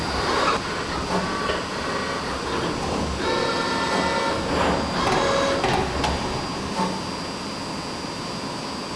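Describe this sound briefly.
Automated sheet-metal panel bender and its suction-cup manipulator working a steel sheet.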